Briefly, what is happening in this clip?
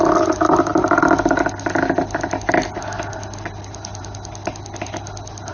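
Thick cherry jam being poured from a stainless mixing bowl into a glass jar.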